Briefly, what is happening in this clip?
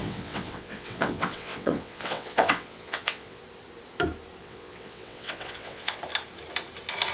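Hand brace and auger bit boring through an air-dried pine board: rapid crackling and clicking as the bit cuts the wood.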